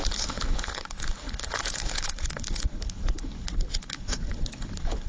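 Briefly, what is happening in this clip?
Handling noise of soft-plastic bait packs being rummaged through in a tackle bag: irregular crinkling, rustling and clicking over a low rumble.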